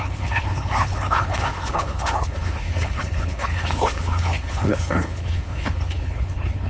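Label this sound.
voice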